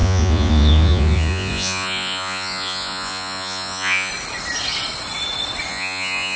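Forest ambience: a steady high insect hiss with a few short bird chirps, after a low held drone stops about one and a half seconds in.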